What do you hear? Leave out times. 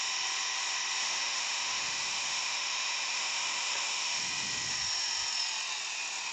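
Wood lathe motor running with a steady whine.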